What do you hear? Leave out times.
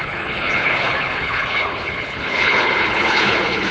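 Airbus A321ceo airliner on final approach passing low overhead.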